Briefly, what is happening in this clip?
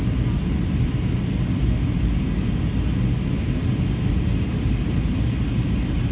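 Steady cabin noise inside an Airbus A321 in flight: a low, even rumble of the engines and airflow, heard from a window seat over the wing, with a faint steady whine above it.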